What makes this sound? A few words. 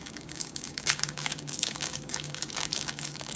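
booster pack wrapper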